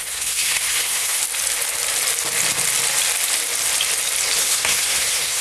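Spice-coated pieces of black pomfret shallow-frying in hot sunflower oil in a frying pan: a steady sizzle full of fine crackles. The sizzle grows a little louder as more pieces are laid into the oil.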